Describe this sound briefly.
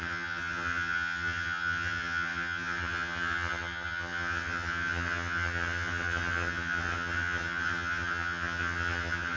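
Steady wind rush over the microphone of a camera mounted on a moving motorbike, with the bike's engine and tyres running at an even cruising speed.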